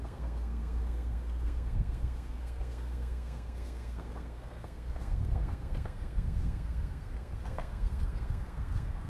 Sunday morning walk north on Seacoast Drive, Imperial Beach, California. Ocean noises and people at outdoor tables, trucks and traffic noise, someone singing. Entering Katie's Cafe with people ordering breakfast, walking out onto patio, ocean noises, "Here's my husband."
Imperial Beach, CA, USA, 21 October